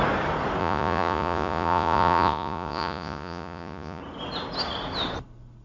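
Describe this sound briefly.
Waterfront city ambience: a steady wash of background noise with seagulls crying in short high calls.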